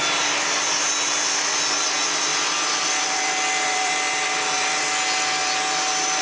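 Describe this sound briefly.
A few light knocks.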